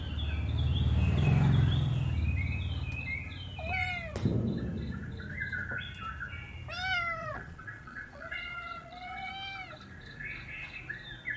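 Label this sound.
kitten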